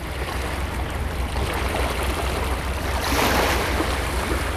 杉福漁港, Liuqiu Township - Small beach
Birds singing, Small beach, The sound of waves and tides
Zoom H2n MS +XY
Pingtung County, Taiwan